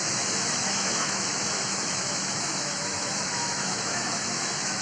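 Heavy rain pouring steadily onto wet pavement and street: an even, unbroken hiss.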